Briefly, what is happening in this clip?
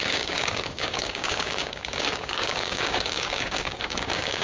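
Clear plastic bag of model-kit sprues crinkling and crackling as it is handled.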